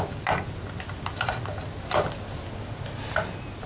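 Scattered light metallic clicks and knocks, about half a dozen, as the gear clusters of a Honda CL160 transmission are turned by hand in the open crankcase, gears meshing and shifting against the shift forks.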